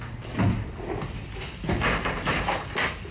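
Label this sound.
knocks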